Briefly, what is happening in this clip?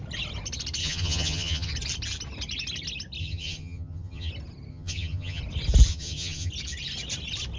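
A flock of budgerigars chirping, many calls overlapping continuously.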